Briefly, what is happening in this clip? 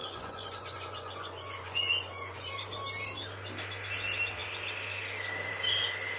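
European goldfinches in a breeding cage chirping and twittering, with many quick high chirps throughout.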